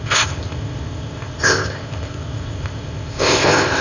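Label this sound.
breathing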